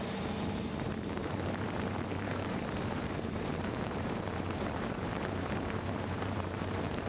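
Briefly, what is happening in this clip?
3DR Solo quadcopter's electric motors and propellers running steadily, heard up close from its onboard camera.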